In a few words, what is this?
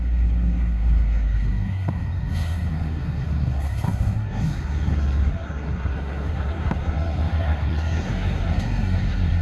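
fire truck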